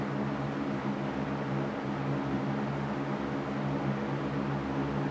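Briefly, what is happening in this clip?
Large Mastercraft electric fan running steadily: a constant rush of air with a low, unchanging hum underneath.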